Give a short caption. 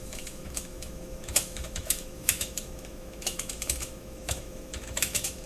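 Computer keyboard being typed on: irregular runs of key clicks with short pauses between words, over a faint steady hum.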